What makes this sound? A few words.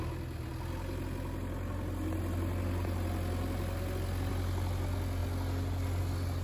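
backhoe loader engine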